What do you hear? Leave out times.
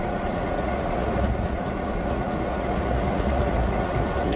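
Chicago Central EMD diesel locomotives hauling a coal train out of the yard.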